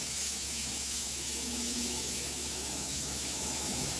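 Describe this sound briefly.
Compressed-air paint spray gun hissing steadily as it sprays paint onto a motorcycle fuel tank.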